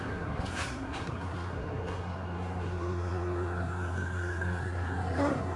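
Steady low machine hum with a few light clicks. In the second half a faint rising whine builds as the Otis Series 1 elevator's doors begin to close, and a thump comes about five seconds in.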